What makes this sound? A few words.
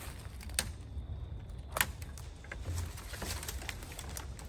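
clicking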